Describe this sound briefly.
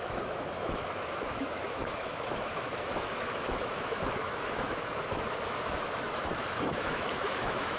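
Small shallow stream running over stones with a steady babble.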